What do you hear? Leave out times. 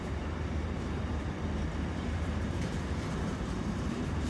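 Container freight train rolling past, its wagons' wheels rumbling steadily on the rails, with a few faint clicks and clacks.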